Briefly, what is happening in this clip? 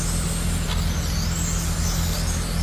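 Radio-controlled GT race cars racing round a track: many overlapping high-pitched motor whines rising and falling as the cars accelerate, brake and pass, over a steady low hum.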